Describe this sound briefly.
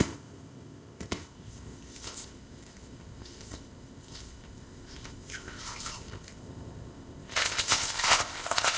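Two small clicks and faint scattered crackles.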